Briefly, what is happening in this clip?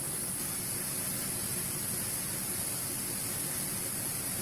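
Rotary die-cutting machine with an automatic labeler running steadily: a constant mechanical hiss with a faint high whine and scattered sharp clicks.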